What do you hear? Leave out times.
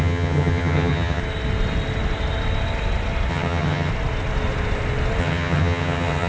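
Brushless electric motor and 8x3 propeller of a small foamboard RC plane whining in flight, the pitch wavering a little as it flies, under a heavy low rumble of wind on the microphone.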